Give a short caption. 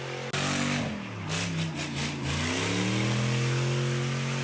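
Pickup truck engine revving hard through smoky donuts over the hiss of spinning, smoking tyres.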